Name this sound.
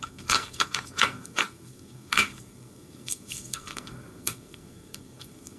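computer keyboard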